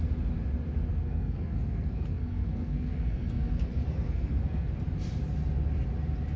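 Sleeper bus on the move, its engine and road noise a steady low rumble.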